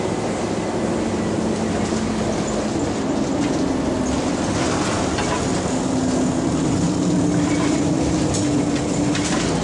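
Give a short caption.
Double-decker bus drivetrain heard from inside the lower deck.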